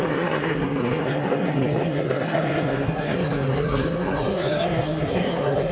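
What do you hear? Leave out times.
Airliner jet engines running on the runway: a steady, loud rumble.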